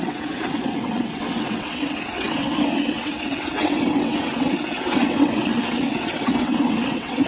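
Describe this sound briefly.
Hand milking: jets of milk squirting from a cow's teats into a plastic bucket, going on steadily.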